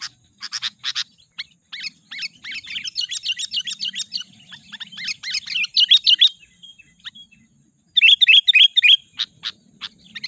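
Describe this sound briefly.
Sooty-headed bulbul calling: quick runs of short, high chattering notes, repeated again and again with brief pauses. This is the agitated calling used as a lure to excite wild bulbuls.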